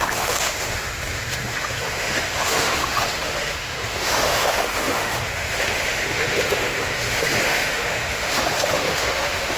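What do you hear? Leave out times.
Small waves lapping on a rocky lake shore: a steady wash of water with a few brief louder splashes.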